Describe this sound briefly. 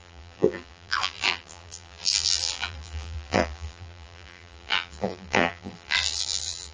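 Small plastic diamond-painting drill bottles clicking and tapping as they are picked up, opened and set down.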